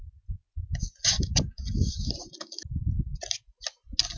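Clicks and rustling close to the microphone: a few soft thumps, then two spells of dense clicking with hiss.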